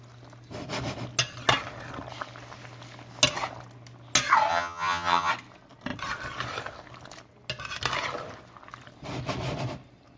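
Metal spoon stirring chunky curry chicken, potatoes and carrots in a metal pot, scraping the bottom and clinking against the sides in irregular strokes.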